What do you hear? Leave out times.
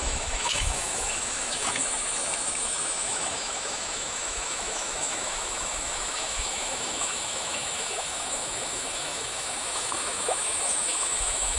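Rainforest river ambience: insects buzzing steadily and high-pitched, over a soft wash of the shallow stream running over stones. A few sharp clicks and knocks break in.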